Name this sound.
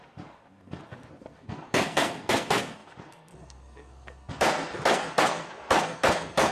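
pistol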